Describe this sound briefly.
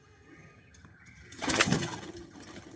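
Domestic pigeons cooing in a small loft, low coos repeating throughout.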